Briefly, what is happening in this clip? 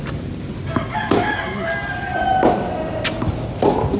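Tennis ball hit back and forth in a rally on a hard court.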